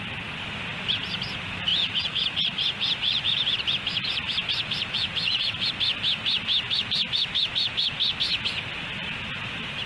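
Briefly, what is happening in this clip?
Ospreys chirping.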